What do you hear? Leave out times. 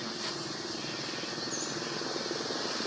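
Outdoor ambience.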